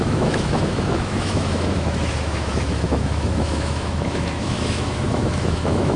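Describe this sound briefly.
A boat's engine running steadily, with wind buffeting the microphone and sea water splashing.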